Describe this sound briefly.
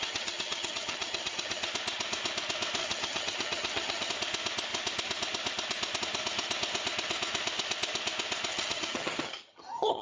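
CYMA CM032A airsoft electric gun (M14 / SOCOM 16 replica, full metal version 7 gearbox) firing on full auto in one long rapid rattle that empties the magazine.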